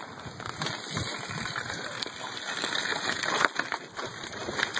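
Irregular scuffing and squelching of cattle hooves and footsteps moving through wet muck, with scattered short clicks and knocks.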